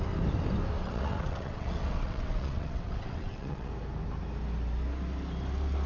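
A scooter on the move, heard from the rider's camera: steady, heavy wind rumble on the microphone over the running of the scooter's small engine and its tyres on brick paving.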